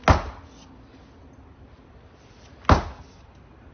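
Two sharp axe blows, about two and a half seconds apart, into a knotty log round on a chopping block. Striking close to the big knot, the axe bounces off without splitting the wood.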